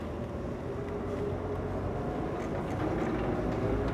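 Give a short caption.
A vehicle engine running steadily.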